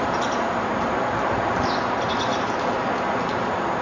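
Steady city background noise, with a few short high bird chirps, once near the start and a cluster about halfway through.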